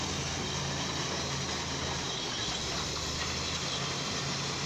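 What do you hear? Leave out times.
Heavy diesel engine running steadily at close range.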